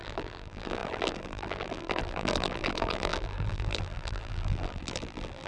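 Mountain bike rolling down a rough dirt single track: tyres running over dirt and stones, with frequent rattling knocks from the bike over a steady low rumble of wind on the microphone.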